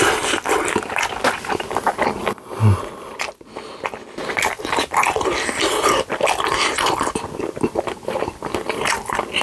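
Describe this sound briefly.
Close-miked chewing of a mouthful of spaghetti in rose sauce: irregular wet smacks and clicks of the mouth and lips, going on without a break.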